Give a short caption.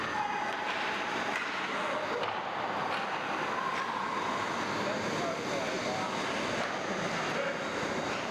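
Steady din of a youth ice hockey game in a rink: skates and sticks on the ice, with voices calling out now and then.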